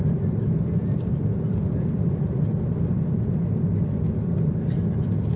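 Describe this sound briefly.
Steady low rumble of a jet airliner's engines and rushing air, heard from inside the passenger cabin while the aircraft climbs after takeoff.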